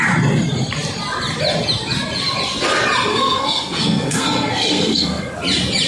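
A crow caws once just after the start, then small birds chirp in quick, repeated high notes.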